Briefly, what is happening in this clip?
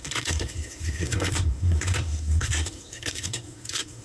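Kitchen scissors snipping through a bowlful of fresh fenugreek leaves: irregular sharp snips, with the rustle of the leaves being bunched by hand.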